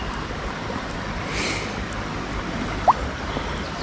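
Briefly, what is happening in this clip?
Creek water running steadily.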